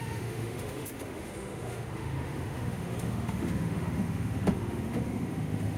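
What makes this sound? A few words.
vehicle engine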